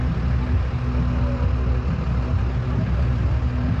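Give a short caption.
Large vehicle engine idling, a steady low rumble with a hum that comes and goes.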